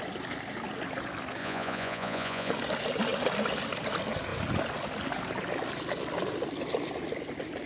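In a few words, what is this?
flowing water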